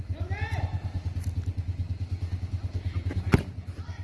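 A football kicked hard once, a sharp thud about three and a half seconds in. Under it runs a steady low pulsing hum, with a player's shout near the start.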